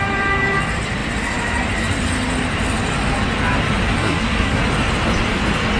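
Street traffic noise: a steady rumble of passing cars and auto-rickshaws, with a pitched tone in the first second.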